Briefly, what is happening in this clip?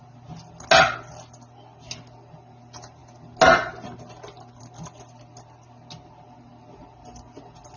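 A spoon clinking, knocking and scraping against a ceramic bowl and roasting pan as spiced melted butter is spooned over a raw turkey, with about six louder clinks among lighter ticks. A faint steady hum sits underneath.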